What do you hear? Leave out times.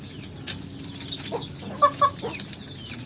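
Local free-range chickens clucking, with chicks peeping in short high falling chirps.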